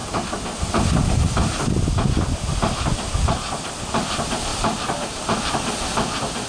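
Steady hiss of steam from a Ruston Proctor portable steam engine, with irregular knocks over it.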